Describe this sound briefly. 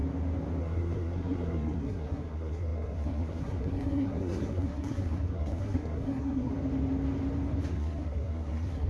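Mercedes-Benz OM 926 LA inline six-cylinder Euro V diesel engine of a city bus running with a steady drone.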